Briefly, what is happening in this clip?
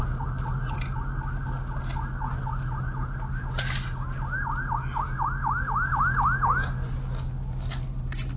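An emergency vehicle's siren warbling rapidly up and down.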